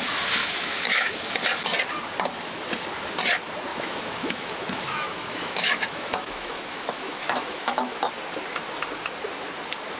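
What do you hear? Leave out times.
Steady rush of running water.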